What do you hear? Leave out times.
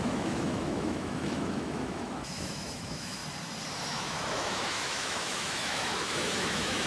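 Jet aircraft engine noise on a carrier flight deck.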